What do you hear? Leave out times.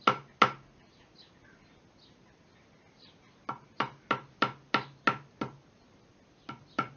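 Wooden mallet striking a wood chisel, chopping into a piece of wood held in a bench vise.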